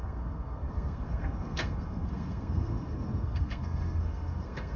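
A few light clicks and taps of a small bolt being handled and fitted by hand into a motorcycle fender mount, over a steady low rumble.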